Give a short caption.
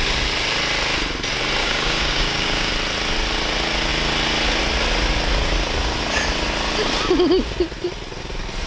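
Governed 6.5 hp small engine of a Yerf-Dog go-kart running under load as the kart is driven, its pitch shifting a few times. The kart is down on power and struggles up a hill on the governed engine and stock jet.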